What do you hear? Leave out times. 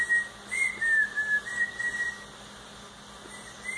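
A person whistling a tune in three short phrases of quick notes with small slides between them, pausing between phrases.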